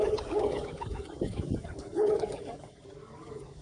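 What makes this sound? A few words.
pigeon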